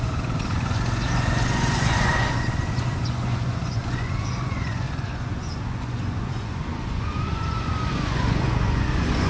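Street traffic of motorbikes and scooters, with a steady low rumble and passing bikes swelling up about two seconds in and again near the end.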